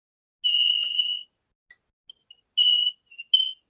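Chalk squeaking on a blackboard while writing: a high-pitched squeak lasting nearly a second, starting about half a second in, then three or four shorter squeaks near the end.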